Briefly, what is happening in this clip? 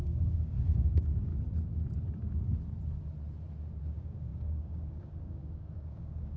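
Road noise inside a moving car's cabin.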